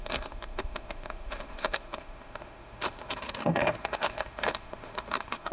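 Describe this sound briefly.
Small metal parts of a bicycle seatpost's saddle clamp clicking and rattling as the saddle is worked free and off the old post.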